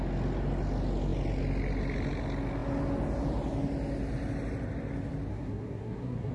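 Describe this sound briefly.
Tour buses driving past one after another, their engines running loud with a steady low drone.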